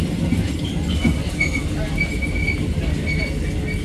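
Hakone mountain electric train running on a curving track: a steady low rumble of wheels on rails, with short, high wheel squeals coming and going from about one and a half seconds in as the wheels work through the curve.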